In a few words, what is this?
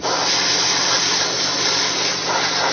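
airbrush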